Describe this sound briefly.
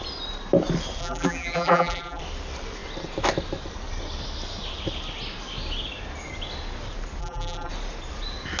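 Scattered knocks of a kitchen knife and lemon wedges being handled on a wooden cutting board, about six in all.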